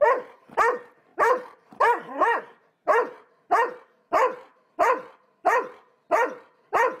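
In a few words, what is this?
dog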